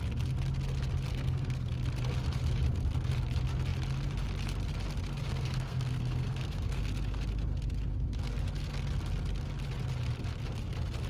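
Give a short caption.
Rain hitting a moving car's windshield, heard from inside the cabin, over the car's steady low engine hum and tyre noise on a wet road.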